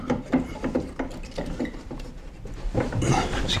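Light clicks and small knocks of plastic model parts being handled, as small magnetic flaps are positioned on a large scale-model Snowspeeder. A breathy noise follows near the end.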